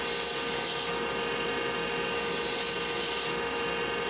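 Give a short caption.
Wood lathe spinning at about 3,000 RPM with a dust collector running, as a roughing gouge cuts a square Bubinga pen blank round.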